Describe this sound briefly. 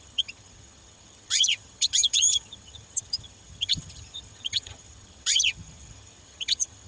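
European goldfinches calling.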